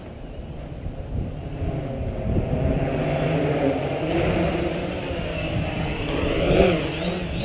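Quadcopter's Waypoint 2208 1300kv brushless motors and propellers whining in flight, the pitch wavering up and down with throttle changes. It grows louder over the first few seconds and rises quickly in pitch at the very end.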